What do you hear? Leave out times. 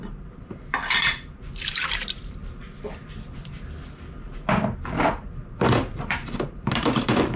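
Chopped leeks and carrots and home-canned crushed tomatoes being added to a soup pot: scattered knocks and scrapes with wet plops and drips of the tomatoes.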